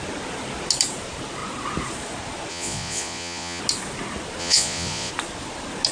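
Computer mouse button clicks: a quick double click about half a second in, then four single clicks roughly a second apart, over near silence.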